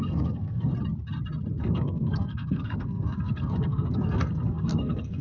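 Safari vehicle engine running as it drives, a steady low rumble.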